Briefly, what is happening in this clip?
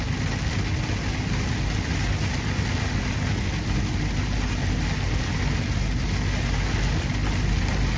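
Steady drone of a truck driving on a wet highway, heard from inside the cab: a low engine hum under an even hiss of tyres on the wet road.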